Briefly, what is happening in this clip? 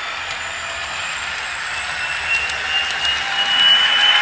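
Diesel prime mover sound from a TCS WOWSound decoder in a model locomotive, played through its small onboard speaker, revving up after the throttle is opened quickly to a high speed step.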